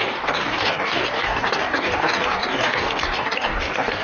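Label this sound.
applause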